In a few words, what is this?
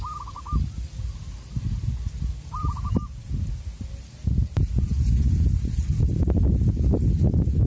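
wind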